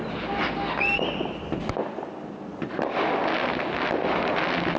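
Fireworks going off: sharp bangs about once a second, five in all, with a brief high whistle just after the first and crackling between the later ones.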